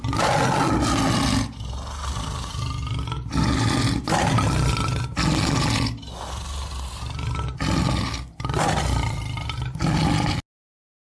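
Loud animal roars and growls in repeated bursts about a second long, with quieter growling between them, cutting off abruptly about ten and a half seconds in.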